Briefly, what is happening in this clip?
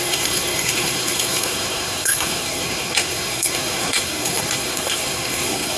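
Metal hand tools and engine parts clinking and tapping while pipes and fittings are unbolted around a turbo: scattered light clicks.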